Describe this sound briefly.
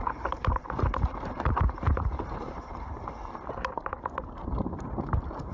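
YT Capra enduro mountain bike clattering down a rough dirt trail at speed: a dense, irregular run of knocks and rattles from the chain, frame and suspension over bumps and roots, over a steady rush of tyre and air noise.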